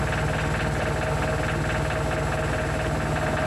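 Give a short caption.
Video cassette recorder's tape transport running, a steady whirr with a fast, even fine ticking over a low hum.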